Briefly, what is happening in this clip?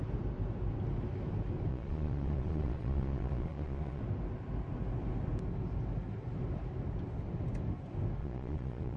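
Car driving at highway speed through a sandstorm, heard from inside: a steady low rumble of tyre, engine and wind noise.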